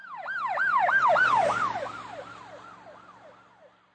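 Emergency-vehicle siren in a fast yelp, sweeping up and down about three times a second over a faint low hum. It swells in the first second and a half, then fades out.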